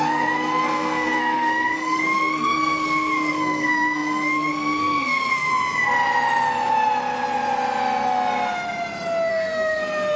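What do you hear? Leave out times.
Fire-engine siren of a 1999 Pierce Saber pumper, heard from inside the cab while responding.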